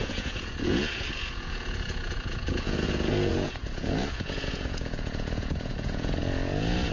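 Husqvarna two-stroke enduro motorcycle climbing over rocks, its engine revving up and dropping back again and again as the rider works the throttle through the ledges. There is the loud rasp of the engine and the scrabble of the rear tyre on rock.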